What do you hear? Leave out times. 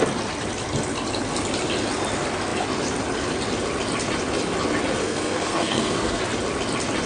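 Water being poured steadily over a soil-covered terrain model, with the runoff splashing down into a bucket.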